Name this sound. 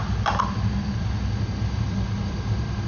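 cup lid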